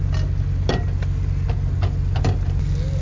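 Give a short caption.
Cooking on a camp stove.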